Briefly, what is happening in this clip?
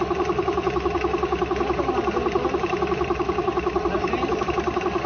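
Belt-driven piston air compressor running steadily, its electric motor spinning the pump's large flywheel pulley.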